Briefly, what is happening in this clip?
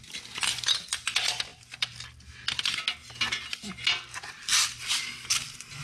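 Handling noise: rustling and scattered sharp clicks and light clinks as hands, a flashlight and metal parts move around a motorcycle's brake pedal linkage, over a faint steady low hum.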